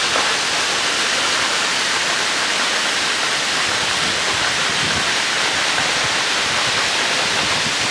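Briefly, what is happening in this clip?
Thin waterfall spilling off a rock ledge and splashing onto the rocks below: a steady, even hiss of falling water.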